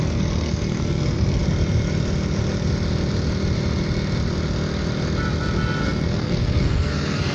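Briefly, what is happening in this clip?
Motorcycle engine running steadily at cruising speed, heard from the rider's seat, with wind and road rush over it.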